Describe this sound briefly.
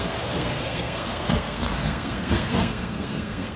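Handling noise from a phone: fingers rubbing over the phone and its microphone, with a couple of sharp knocks.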